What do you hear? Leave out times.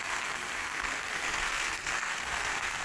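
Heavy rain pouring steadily, a dense even hiss of drops that holds at the same level throughout.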